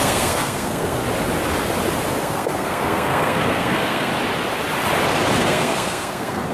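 Ocean surf: waves washing in as an even hiss that swells near the start and again about five seconds in.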